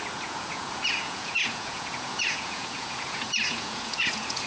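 A small bird calling with short, sharp chirps that fall in pitch. There are five of them, roughly one a second, over faint outdoor background noise.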